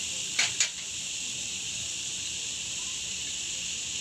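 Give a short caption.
Sisig sizzling on a hot iron sizzling plate: a steady high hiss that slowly fades a little.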